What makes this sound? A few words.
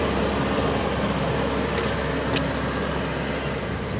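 horse hooves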